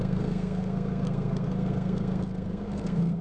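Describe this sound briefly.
A car engine idling steadily.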